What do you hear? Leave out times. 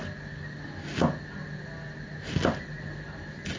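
William Collins NK knife slicing a red chili into rings, the blade knocking onto a plastic cutting board with each cut.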